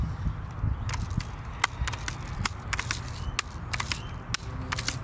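Scattered sharp clicks and taps at irregular intervals over a low steady rumble: handling noise from the Daisy 880 air rifle and the phone between shots.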